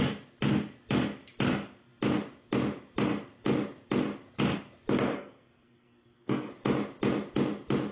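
Small hammer striking a nail into a thin wooden bird-feeder kit piece, each blow with a short ringing tail. About a dozen strikes come at roughly two a second, then after a pause about five seconds in, a quicker run of about nine.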